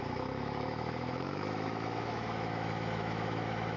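New Holland 5620 tractor's three-cylinder diesel engine revving up over about two seconds, then holding a steady working speed. The throttle is being opened to about 2000 rpm to pull a cultivator in first high gear.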